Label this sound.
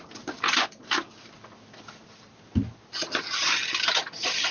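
scissors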